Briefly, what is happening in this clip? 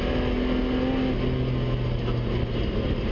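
BMW 320/6's straight-six engine heard from inside the cabin, driven hard: the engine note climbs under acceleration and drops sharply at each gear change, several times over, over a steady road and cabin noise.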